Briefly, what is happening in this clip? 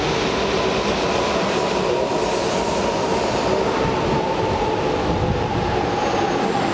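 E4 series double-decker Shinkansen pulling slowly into a station platform: a steady rumble of the cars rolling past, with a whine that slowly falls in pitch as the train slows.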